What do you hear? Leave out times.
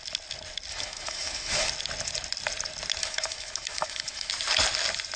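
Irregular sharp clicks and crackles of spray and water drops hitting a GoPro's sealed waterproof housing, over a faint steady hum.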